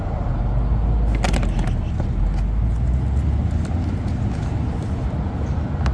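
Steady low outdoor rumble, with a few light clicks of hand tools being handled about one and a half seconds in.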